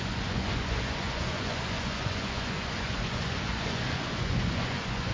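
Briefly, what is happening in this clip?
Heavy rain falling steadily, with a low rumble underneath it.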